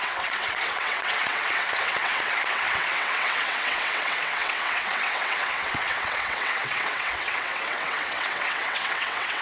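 An auditorium audience applauding steadily, a dense sustained clapping from a large crowd that starts suddenly right at the start.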